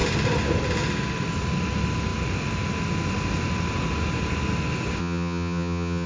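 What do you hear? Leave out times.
Interior running noise of an Alstom Citadis X05 light rail tram pulling away from a stop and riding along street track.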